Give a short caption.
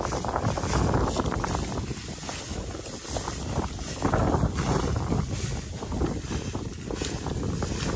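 Wind buffeting the microphone in gusts, with rustling and footfalls in dry rice straw and stubble as people walk through a harvested paddy.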